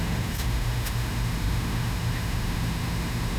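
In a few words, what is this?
clicks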